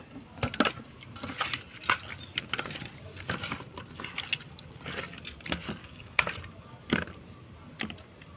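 Hands kneading and rubbing pieces of raw pig-head skin in a stainless steel bowl: irregular wet squelches and slaps of meat against meat and metal.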